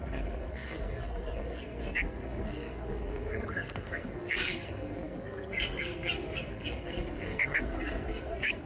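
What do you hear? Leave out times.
Wild birds calling: scattered short chirps.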